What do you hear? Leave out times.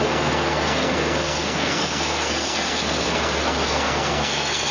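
A garbage truck unloading: its engine runs steadily while a load of mixed household rubbish, plastic bottles, bags and paper, slides and clatters out of the tipped body.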